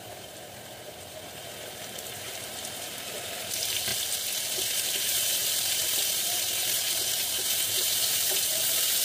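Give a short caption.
Marinated chicken pieces sizzling in hot oil in a frying pan.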